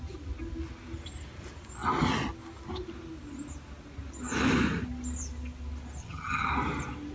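Large brown bear breathing heavily in three slow, breathy huffs about two and a half seconds apart, with a short low hum after the second. Small birds chirp faintly in the background.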